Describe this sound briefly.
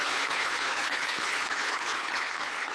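Large audience applauding in a hall.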